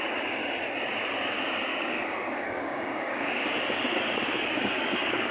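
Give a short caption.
Floodwater rushing in a swollen river, a steady, dense rushing noise with no break.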